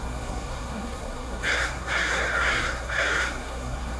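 An animal's harsh calls, four in quick succession starting a little under halfway in, over a steady low room hum.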